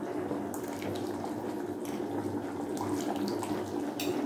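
Rice, water and chicken masala bubbling at a boil in an open aluminium pressure cooker, with scattered small pops over a steady low hum.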